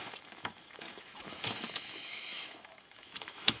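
Rustling and scattered knocks as a freshly caught trout is gripped and handled on a boat deck, with a stretch of steady rustling in the middle and one sharp knock near the end.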